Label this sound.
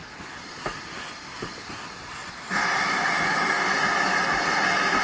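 steam locomotive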